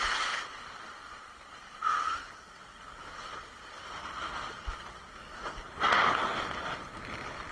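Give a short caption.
Spray and chop splashing against a Fanatic Bee windsurf board and its sail as it sails through choppy water, over a low rush of water and wind.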